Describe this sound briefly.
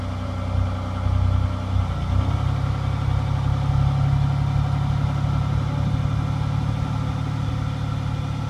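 A 2004 Chevrolet Monte Carlo SS's 3800 Series II V6 starting from cold.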